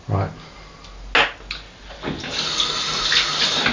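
A sharp click, then water running from a tap for the last second and a half.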